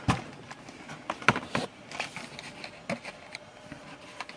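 Die-cast toy cars and their card-and-plastic packaging being handled: scattered light clicks and rustles, with sharper clicks about a quarter second in and about one and a half seconds in.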